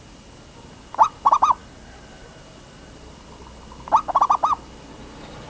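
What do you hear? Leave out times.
Zebra dove (perkutut) cooing.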